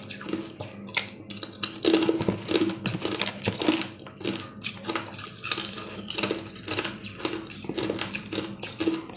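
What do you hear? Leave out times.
A thin plastic cup crackling and crinkling as fingers peel it off a block of frozen blue ice, with many small irregular clicks and scrapes of plastic against ice.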